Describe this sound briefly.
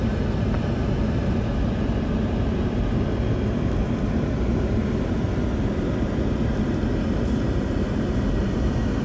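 Steady hum of a car driving along a street, heard from inside the cabin: engine and tyre noise, even throughout.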